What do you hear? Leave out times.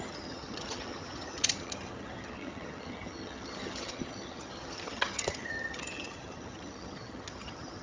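Woodland birds chirping, with scattered sharp clicks and knocks as a climber moves up through a tree's branches on his lanyards.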